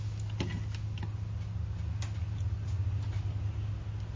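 Steady low background hum, with a few faint, light clicks in the first half.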